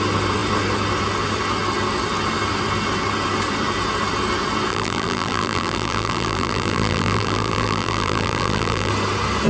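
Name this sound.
washing machine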